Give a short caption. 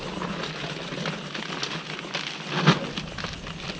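Rustling and crackling in dry leaf litter and brush, with a few sharp clicks and snaps.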